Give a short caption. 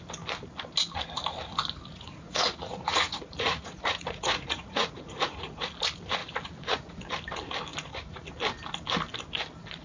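Close-miked chewing and mouth sounds of a mukbang eater: wet smacks and clicks from a mouthful of perilla-leaf wrap with boiled pork, and a crunchy bite into a raw green chili pepper. A few sharper clinks of chopsticks against a bowl are mixed in.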